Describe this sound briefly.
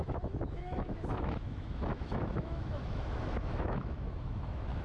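Wind buffeting the microphone: a loud, continuous low rumble.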